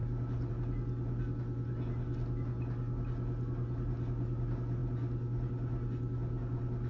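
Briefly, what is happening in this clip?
A steady low hum, with faint clicks and taps of someone eating by hand from a plate.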